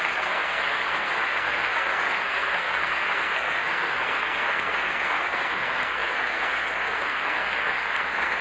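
A large hall audience applauding, a dense, steady clapping held at an even level throughout.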